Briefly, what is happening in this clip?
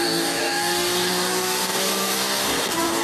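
Porsche 911 GT3 Cup's naturally aspirated flat-six accelerating hard out of a slow corner, heard from inside the cockpit. Its pitch climbs through the gears.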